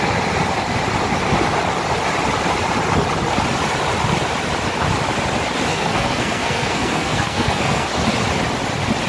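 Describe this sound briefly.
Heavy surf from a rough, surging sea breaking and washing over the boulders of a rock seawall.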